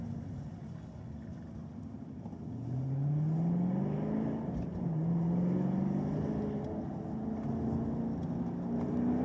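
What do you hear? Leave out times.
Chevrolet Camaro SS 1LE's 6.2-litre V8 idling.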